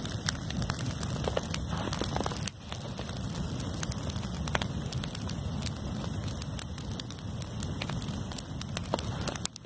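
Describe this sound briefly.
Dry grass and hay burning in open flame, crackling densely and steadily over a low rushing of the fire.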